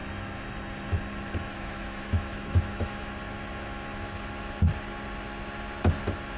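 Steady low electrical hum with a few faint clicks and knocks scattered through it, the loudest about four and a half seconds in and another a second later.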